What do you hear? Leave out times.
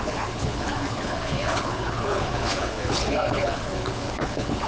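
Kitchen knife slicing raw stingray on a plastic cutting board.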